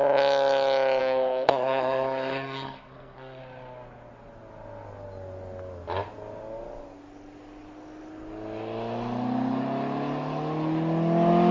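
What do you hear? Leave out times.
Peugeot 206 with an aftermarket Magnaflow exhaust driving past under acceleration.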